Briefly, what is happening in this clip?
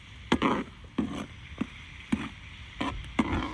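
Lamb pieces sizzling in a large cauldron over a wood fire while a long metal spatula stirs them: a steady frying hiss broken by a string of sharp scrapes and clanks of the spatula against the pot.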